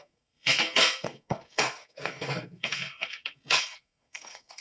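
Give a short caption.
Upper Deck Premier hockey card box being opened and its contents handled.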